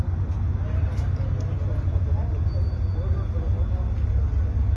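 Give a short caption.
Low steady rumble of car engines running close by, with bystanders talking in the background.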